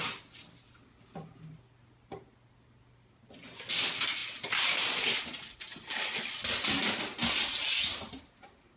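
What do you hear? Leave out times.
Retractable metal tape measure being pulled out, slid along walls and a countertop and reeled back in. It makes bursts of clicking and scraping with short pauses between.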